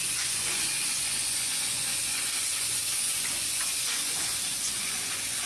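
Quad-seal coffee-bean packaging machine running: a steady hiss over a low, even hum, with scattered light clicks.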